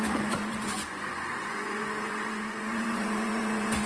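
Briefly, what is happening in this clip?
Centrifugal juicer running and shredding cucumber and apple.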